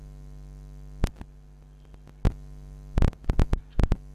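Steady electrical mains hum from the recording chain, broken by loud, sharp clicks: one at a time twice, then a rapid run of them in the last second and a half.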